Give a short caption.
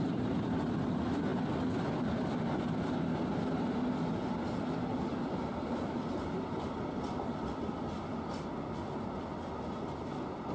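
PKP Cargo ET22 electric locomotive and its freight wagons passing at speed: a steady rumble with the clatter of wheels over rail joints.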